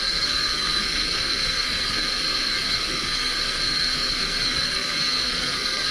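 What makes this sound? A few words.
hard drive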